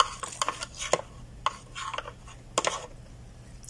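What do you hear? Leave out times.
Eating sounds: a plastic spoon and fork clicking and scraping against a plastic bento tray in irregular taps, with chewing between, over a faint steady low hum.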